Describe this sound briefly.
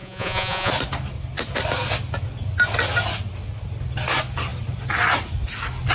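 Steel bricklaying trowel scraping and slapping wet mortar: scooping it from a bucket, spreading it on hollow clay bricks and tapping the bricks into place, in irregular short scrapes and knocks.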